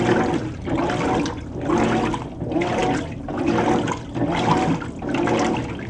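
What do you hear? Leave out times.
Hotpoint HTW240ASKWS top-load washer in its wash agitation.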